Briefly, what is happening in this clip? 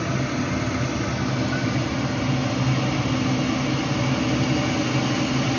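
Steady drone of a taxiing ATR 42 twin-turboprop's engines and propellers, heard from inside a car along with the car's own engine and cabin noise.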